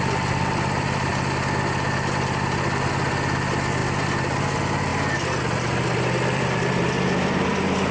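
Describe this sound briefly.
Wood-Mizer LT40 portable band sawmill's engine running steadily.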